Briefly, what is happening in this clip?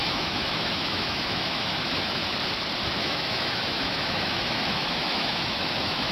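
Sea water surging and churning over the rocks of an ocean-fed sinkhole: a steady rushing wash of foaming surf.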